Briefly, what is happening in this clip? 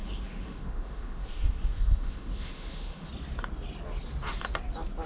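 Outdoor birdsong: scattered short bird chirps and calls over a steady high-pitched insect hum, with a low rumble underneath that swells a few times.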